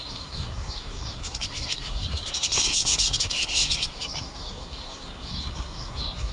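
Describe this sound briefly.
European goldfinches twittering.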